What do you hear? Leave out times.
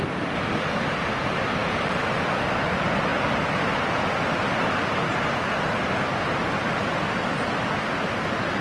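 Steady rush of river water pouring over a weir, with wind buffeting the microphone.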